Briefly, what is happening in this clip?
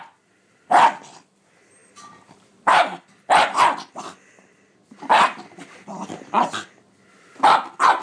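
A Shiba Inu barking in short, sharp barks, often two in quick succession, about thirty in all, with some growling between them: excited, hyper barking.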